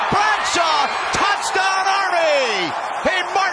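An excited sports commentator's voice, with drawn-out, falling calls, over steady stadium crowd noise during a long touchdown run.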